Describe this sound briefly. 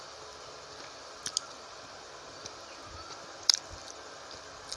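Close-miked eating sounds: fingers mixing rice and fish curry on the plate with a soft squish while chewing, broken by a few sharp clicks.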